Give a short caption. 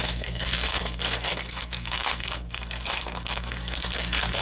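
Foil wrapper of a Magic: The Gathering collector booster pack crinkling and tearing in the hands.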